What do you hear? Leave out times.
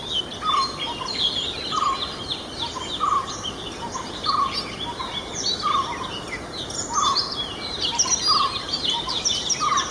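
Several wild birds calling.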